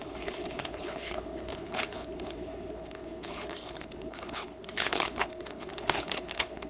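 Plastic packaging pouch crinkling and crackling as it is handled and torn open by hand, with louder tearing crackles about five seconds in and again near the end.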